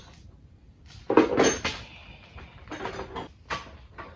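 Metal tools and parts clattering and knocking as a motorcycle front wheel is fitted: a loud rattle of under a second about a second in, then a few short sharp knocks.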